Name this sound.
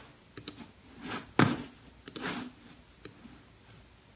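computer mouse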